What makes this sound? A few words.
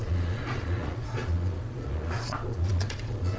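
foil wrapper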